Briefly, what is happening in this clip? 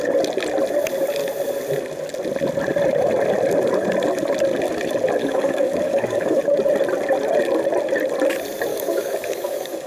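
Scuba regulator breathing recorded underwater.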